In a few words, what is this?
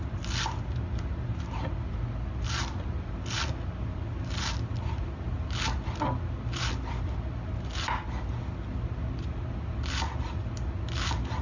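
knife chopping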